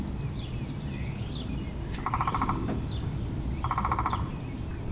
Soundscapes > Nature
Woodpecker in my backyard pecking away at a maple tree.
Birds, Nature, Backyard, Woodpecker, Environment, Peaceful, Forest